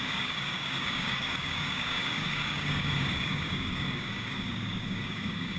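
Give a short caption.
Lotus Elise S1 111S with a four-cylinder Rover K-series engine driving hard, its engine note rising and falling with throttle and gear changes.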